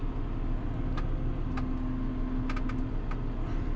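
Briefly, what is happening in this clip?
John Deere 6930 tractor's six-cylinder diesel running steadily under field load, heard from inside the cab. Short knocks and rattles come through now and then.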